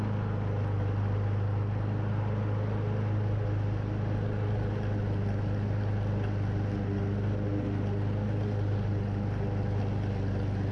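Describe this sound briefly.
Toro Super Recycler walk-behind lawn mower's Honda single-cylinder engine running steadily under load, its blade cutting moderately wet, tall grass.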